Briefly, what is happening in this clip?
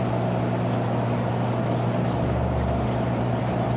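Saltwater aquarium pump and filter running: a steady electrical hum under a hiss of moving water.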